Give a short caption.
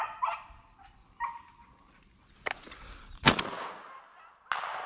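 Rabbit-hunting dogs baying on a chase: a quick run of short howling barks.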